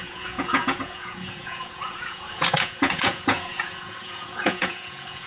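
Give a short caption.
Wooden pieces knocking and clacking together as a thin wooden strip and boards are handled.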